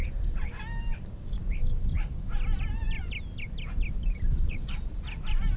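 Coyotes yipping and howling together: a run of many short, high, falling yips with a few longer howls mixed in, over a low wind rumble.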